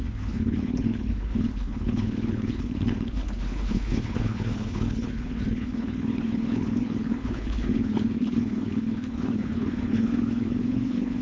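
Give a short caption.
Adventure motorcycle engine running steadily at trail speed, its pitch rising and falling a little, with occasional knocks and rattles from the bike over rough ground.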